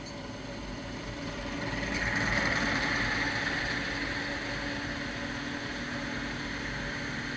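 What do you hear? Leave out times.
John Deere 9670 STS combine harvesting wheat.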